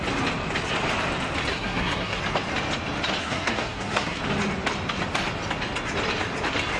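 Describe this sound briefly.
Freight train cars, boxcars and covered hoppers, rolling past at close range: a steady rumble of steel wheels on rail, with frequent sharp clicks.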